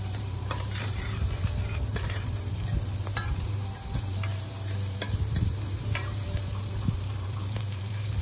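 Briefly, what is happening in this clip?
Cubed onion and green bell pepper sizzling in oil in a stainless steel kadai over a high flame, with a metal spatula scraping and clicking against the pan as they are stir-fried.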